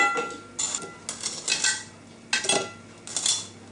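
Metal kitchen tongs clinking against a metal serving tray and a plate as churros are picked up and set down. There are several sharp clinks, spaced irregularly about half a second to a second apart, some with a brief metallic ring.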